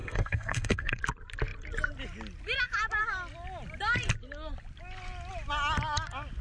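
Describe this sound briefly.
Sea water splashing and sloshing around an action camera as it dips under the surface and back up, with many short splash clicks and a steady low water rumble.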